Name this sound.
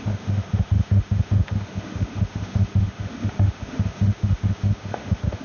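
simmering sauce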